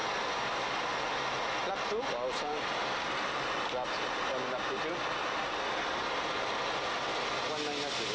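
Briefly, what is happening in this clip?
Flight-deck noise of a Boeing 727-200 in its initial climb after takeoff: a steady, loud rush of airflow and engine noise at climb power, with a constant high hum running through it.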